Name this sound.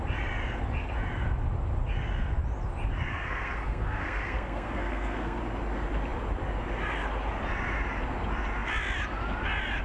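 siren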